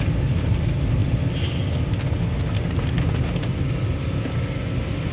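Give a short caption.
Car cabin noise while driving on a wet road: a steady low rumble from the engine and tyres.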